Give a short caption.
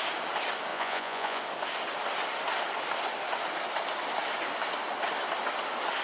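Sugar cane train rolling by on narrow-gauge tramway track, its wagons' wheels clicking rapidly over the rail joints.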